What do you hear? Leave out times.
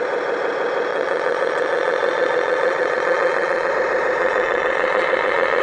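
Diesel engine sound from the sound module of an RC model Liebherr 741 crawler dozer, running steadily as the dozer drives.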